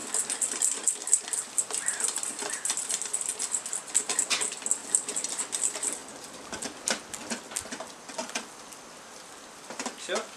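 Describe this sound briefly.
Langoustines frying in hot oil in a metal pot over a charcoal grill, a steady sizzle, with clanks of the pot and utensils.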